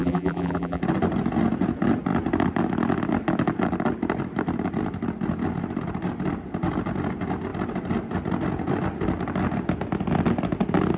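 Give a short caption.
Mascletà.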